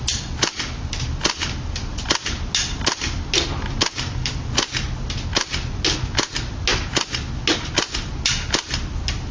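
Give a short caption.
KWA MP7 gas-blowback airsoft submachine gun running on propane and firing semi-automatic.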